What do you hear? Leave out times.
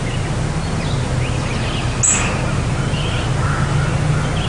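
Wild birds calling in woodland.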